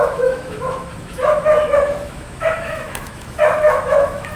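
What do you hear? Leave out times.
Young puppies yipping and whining in several short bursts of high cries.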